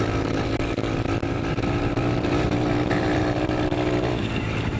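Small dirt bike engine running at steady revs under way; about four and a half seconds in the note drops as the throttle comes off.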